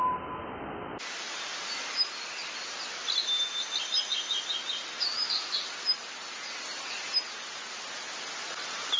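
Birds chirping over a steady outdoor hiss: short high calls throughout, with a quick run of repeated notes about three seconds in. A short, louder tone sounds right at the start.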